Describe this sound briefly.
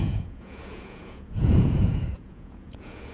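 A woman breathing heavily from exertion during a vigorous yoga flow.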